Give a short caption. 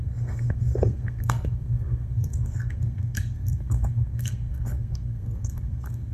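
Close chewing and crunching of a raw Dorset Naga chili pod, seeds and all, heard as a long run of small crisp clicks. A steady low hum sits underneath.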